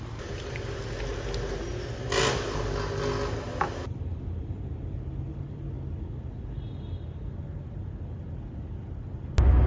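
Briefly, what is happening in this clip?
Almond milk poured from a carton into a glass.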